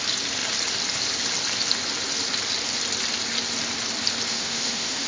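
Carrot sticks sizzling in hot oil in a non-stick frying pan, a steady crackle with no let-up.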